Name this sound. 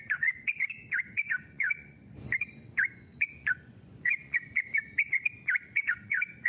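bulbul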